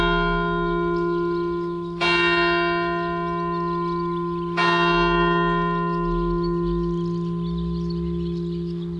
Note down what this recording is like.
An der Dorfkirche. Der Klang der 11 Uhr Glocken. At the church of the village. The sound of the 11 o clock bells.